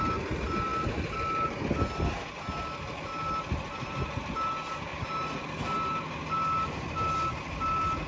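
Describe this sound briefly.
Tractor-trailer backup alarm beeping at a steady, regular pace on one pitch as the rig reverses, over the low running of the truck's engine.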